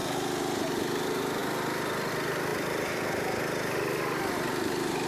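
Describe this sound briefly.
Massey Ferguson 7 lawn tractor's small engine running loud and steady under load as the mudding mower is driven through mud and leaf litter in the woods.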